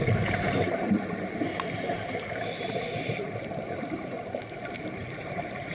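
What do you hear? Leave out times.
Scuba divers' exhaled air bubbling and gurgling past an underwater camera housing, a muffled steady wash that swells louder a few times, with scattered sharp clicks.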